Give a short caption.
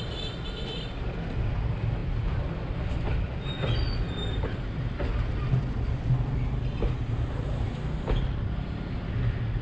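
Container freight train's wagons rolling past close by.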